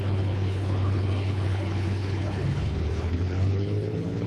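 Big car engine running with a steady low exhaust drone, then revved about two and a half seconds in, its pitch rising and holding up.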